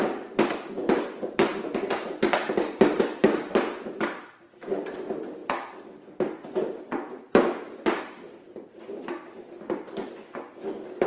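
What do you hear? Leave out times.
Hockey stick blade working a 6-ounce rubber puck on plastic dryland flooring tiles.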